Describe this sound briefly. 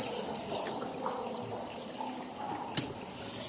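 High, pulsing chirping of insects over light water splashing and trickling from the boat on the river.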